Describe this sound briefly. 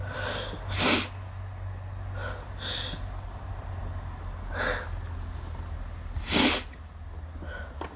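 A woman's muffled, stifled sneezes: four short sharp ones.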